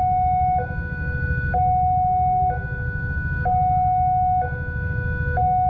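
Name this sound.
crossing siren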